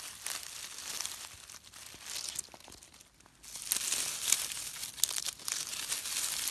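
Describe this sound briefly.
Dry fallen leaves rustling and crackling as a hand brushes through the leaf litter.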